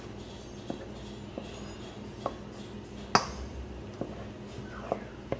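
Spatula tapping and clicking against a stainless steel mixing bowl while scraping banana-bread batter into a metal loaf pan: about eight scattered sharp clicks, the loudest about three seconds in.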